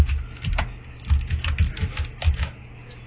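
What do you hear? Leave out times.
Typing on a computer keyboard.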